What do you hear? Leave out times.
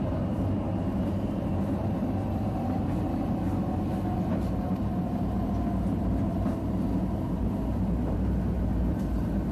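MTR South Island Line S-Train running at speed through a tunnel: steady, loud running noise of wheels on rail, unbroken throughout.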